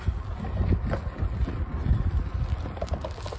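Gusting wind buffeting the microphone, an uneven low rumble.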